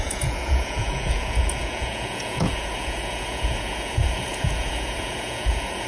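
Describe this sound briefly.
Steady hiss of a butane soldering iron held on the terminals while it melts solder.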